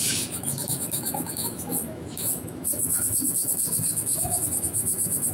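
Graphite pencil scratching on notebook paper in quick, rhythmic back-and-forth shading strokes, pausing briefly a little before halfway and then going on.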